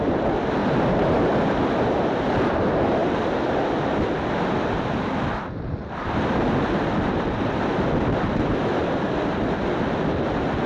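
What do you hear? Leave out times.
Loud, steady rush of wind buffeting the microphone of a camera on a road bike riding fast on a wet road.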